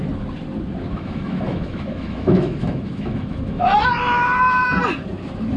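Steady wind and water noise on an open boat. About three and a half seconds in comes a single drawn-out wailing cry that rises at the start and holds for about a second.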